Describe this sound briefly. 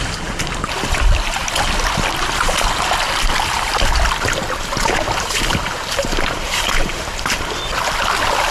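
Rainwater running down a flooded, muddy hiking trail.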